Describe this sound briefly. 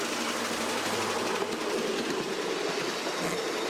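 Ridable-scale live steam Shay locomotive running along the track with a steady, loud running noise, passing through a corrugated metal culvert tunnel in the first part.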